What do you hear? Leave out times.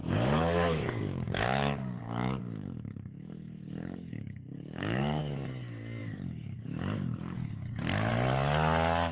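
MRF 140 pit bike's single-cylinder four-stroke engine being revved hard and let off again and again while ridden through wheelies.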